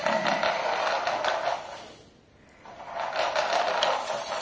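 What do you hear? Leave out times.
Toy 360° rotating RC stunt car's small electric drive motors and gearboxes whirring in repeated stop-start bursts as it drives, spins and flips.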